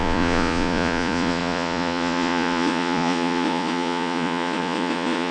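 IKOHS Netbot S15 robot vacuum cleaning a wooden parquet floor: its suction fan and brushes run with a steady hiss and a faint thin whine.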